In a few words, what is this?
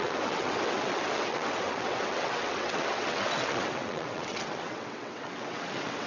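ocean waves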